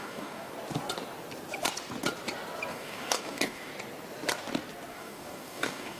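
Badminton rally: sharp, irregular racket strikes on the shuttlecock and players' footfalls on the court, with short high squeaks, over a steady hall background.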